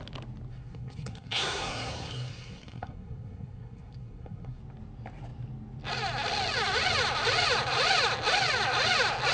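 Power drill drilling the head off a rivet in a seat belt retractor's plastic cover: a short run about one and a half seconds in that winds down, then a longer, louder run from about five and a half seconds in, its pitch rising and falling as the bit bites into the rivet.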